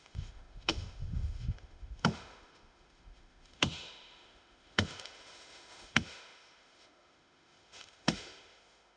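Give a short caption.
Hatchet chopping into a fallen tree limb.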